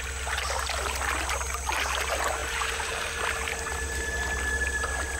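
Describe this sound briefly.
Water splashing and lapping as a swimming green iguana paddles through the water, a string of small splashes and trickles over a steady low hum.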